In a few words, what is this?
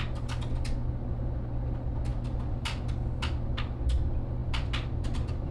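clicks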